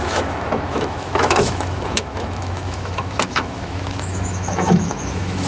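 Sharp clicks and knocks of a Jeep's rubber hood latches being unhooked and the hood being raised, a handful of separate clicks over a steady low hum.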